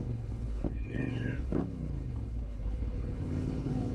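Yamaha Ténéré 700's parallel-twin engine running steadily at low speed. About a second in there is a brief high-pitched cry that falls in pitch.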